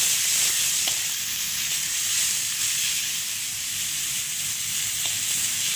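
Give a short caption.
Chopped garlic and onion sizzling in hot oil in a wide metal pan as they are stirred with a spatula: a steady frying hiss, with a few sharp clicks.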